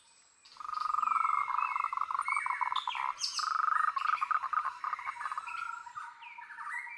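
A chorus of frogs trilling with birds chirping and whistling over them, starting about a second in.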